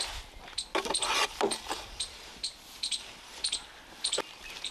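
Metal utensils clinking and scraping against a cooking pan: a series of short, irregular clicks and knocks.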